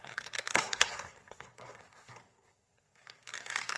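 Cardboard of a chocolate advent calendar crinkling and rustling as fingers work a door open, with a couple of sharp clicks about a second in. It goes quiet briefly, then the rustling resumes near the end.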